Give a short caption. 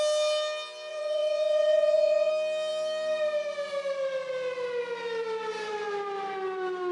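1950s Federal Sign & Signal Thunderbolt 1000 rotating air raid siren sounding the attack signal.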